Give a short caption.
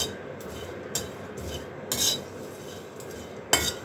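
Wooden spatula stirring chopped onions in a clay pot, a string of irregular scrapes and knocks against the pot's side and bottom.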